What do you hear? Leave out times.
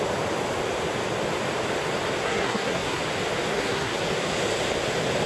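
Ocean surf breaking and washing up a sandy beach: a steady, loud rush of waves.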